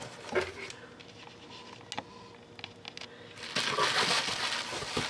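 Bubble wrap crinkling as hands handle it and lift it out of a cardboard box, with a few sharp clicks. The crinkling turns louder and denser about three and a half seconds in.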